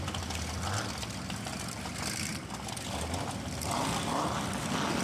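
Lifted Chevrolet pickup truck's engine running with a steady low hum as the truck drives slowly away.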